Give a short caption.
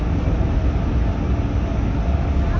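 Steady low engine rumble heard from inside a moving vehicle, with voices in the background.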